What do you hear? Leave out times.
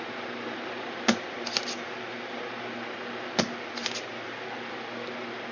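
Spring-loaded desoldering pump snapping as it sucks solder off the flyback transformer's pins.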